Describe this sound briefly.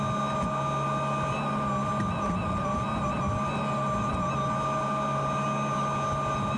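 JCB 48Z-1 mini excavator running at a steady engine speed, heard from inside its closed cab: a constant low hum with a steady high whine above it.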